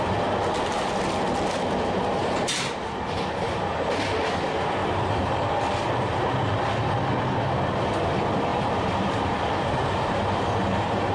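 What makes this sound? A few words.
train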